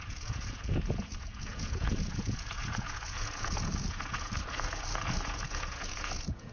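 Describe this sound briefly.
Wind rumbling on the microphone.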